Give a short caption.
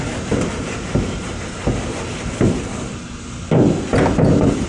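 A clay bar rubbed by hand over the painted rear deck lid of a 1968 Chevrolet Camaro to lift epoxy paint overspray.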